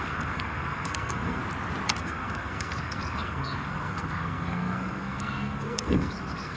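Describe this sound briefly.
Open-air ambience: small birds chirp now and then over a steady background rush, with a few sharp clicks.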